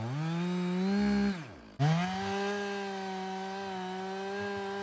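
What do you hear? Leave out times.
Two-stroke chainsaw at full throttle bucking a dead log. The engine pitch sags and recovers again and again as the chain loads up in the wood.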